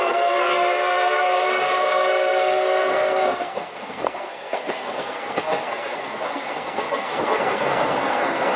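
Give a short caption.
A steam locomotive whistle.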